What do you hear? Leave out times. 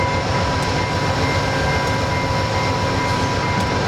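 VIA Rail GE P42DC diesel locomotive and its passenger coaches running slowly into the station, the engine and wheel rumble growing steadily louder as it nears.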